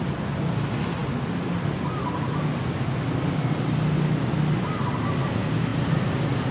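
Steady outdoor background noise with a low hum, like distant traffic, and a few faint short high chirps.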